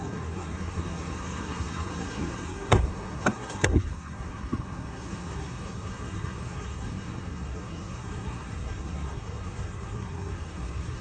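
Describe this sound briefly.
2016 Chevy 2500HD pickup's engine idling steadily, a low rumble, with a few sharp clicks and knocks scattered through it.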